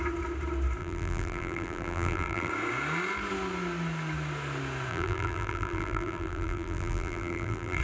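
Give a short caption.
Abarth 500's turbocharged 1.4-litre four-cylinder through a UNICORSE aftermarket rear muffler.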